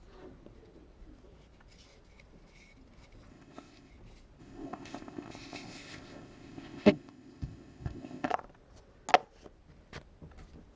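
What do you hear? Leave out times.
Painted wooden nesting doll pieces being handled: scattered sharp wooden clicks and knocks as the hollow pieces touch and fit together.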